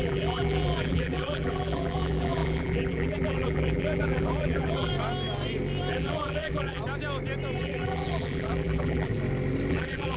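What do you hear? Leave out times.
Engine of a caged off-road race truck idling steadily close by, under talk.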